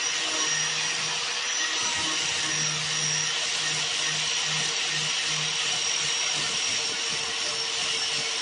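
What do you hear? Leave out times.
Electric angle grinder with an 80-grit flap disc running steadily while sanding fiberglass body filler, a constant high motor whine over the rasp of the disc.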